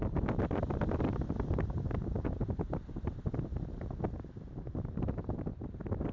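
Wind buffeting the microphone: a rough, continuous rumble broken by many short, irregular pops.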